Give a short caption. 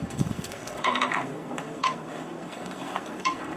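Screwdriver clicking and clinking against the metal screws and ring terminals of a switch during wiring.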